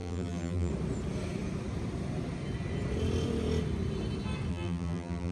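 Busy road traffic: motorcycles, cars and heavy vehicles passing in a steady, loud, low rumble of engines and tyres that starts suddenly.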